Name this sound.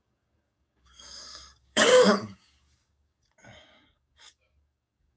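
cough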